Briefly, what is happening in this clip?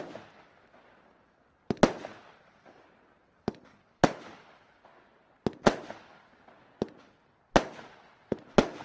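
Blackboxx Fireworks Freimaurer firework battery firing shot after shot.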